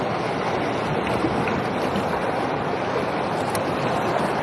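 A steady, even rushing noise with no distinct knocks or events.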